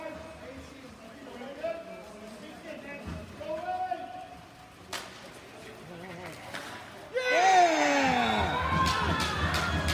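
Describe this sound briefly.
Ball hockey play: players shouting over the knock of sticks and ball on the plastic sport-tile floor.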